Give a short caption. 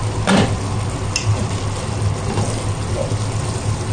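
Taro leaves simmering in coconut milk in a pot: a steady, soft bubbling over a low hum.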